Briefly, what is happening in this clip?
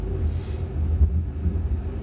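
Electric train running along the track, heard from inside the driver's cab.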